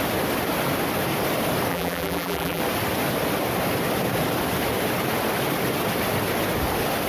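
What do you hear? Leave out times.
Shallow rocky stream rushing over and around stones in small rapids, a steady, even rush of water.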